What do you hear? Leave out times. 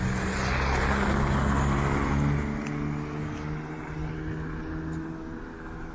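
An SUV drives past and away up the street.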